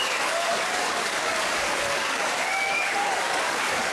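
Large theatre audience applauding steadily, with a couple of voices calling out above the clapping.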